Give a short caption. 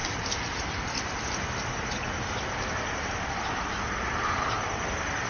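Steady outdoor background hiss.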